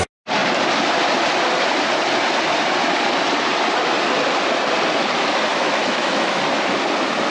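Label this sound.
creek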